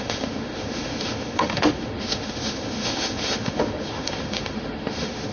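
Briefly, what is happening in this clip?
Plastic parcel wrapping crinkling and rustling as it is cut open with scissors, with scattered sharp snips and crackles over a steady hiss.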